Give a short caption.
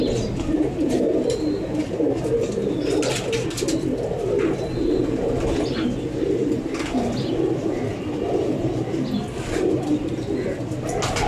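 Domestic Imam Deen flying pigeons cooing continuously in the loft, several low coos overlapping. A few short sharp clicks stand out.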